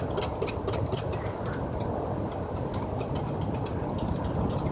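Wire whisk beating buttermilk and eggs in a Pyrex glass measuring cup: quick, light clicking of the wires against the glass, several clicks a second.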